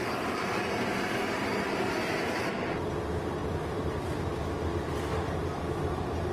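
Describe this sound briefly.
Steady roar of a glass hot shop's furnace and glory hole burners.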